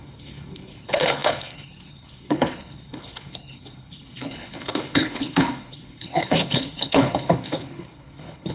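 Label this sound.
tool handling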